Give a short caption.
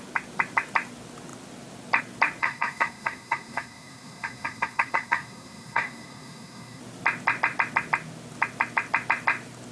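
Apple MacBook Pro's volume-change feedback pops, played in quick runs of five to eight as the volume key is pressed repeatedly, each pop in a run louder than the last.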